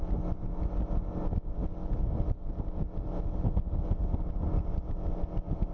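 Outboard engine of a center console boat running steadily at speed, with wind on the microphone and frequent irregular knocks of the hull striking the water. It starts abruptly at full level.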